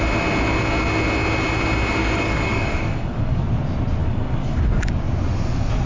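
Subway train noise: a steady hum with several held tones, changing abruptly about two and a half seconds in to a low rumble inside the train carriage, with a brief high squeak near the end.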